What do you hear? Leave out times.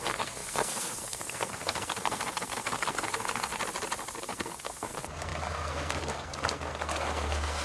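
Dry grain poured from feed bags into a plastic bucket feeder, a steady rushing patter, with chickens clucking. There are scattered clicks and one sharp knock.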